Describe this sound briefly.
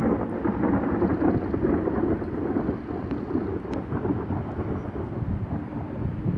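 Thunder rolling.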